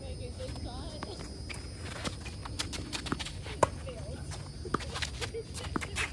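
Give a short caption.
A tennis point on an outdoor hard court: racket strikes on the ball, ball bounces and scuffing footsteps, with a few sharp hits standing out.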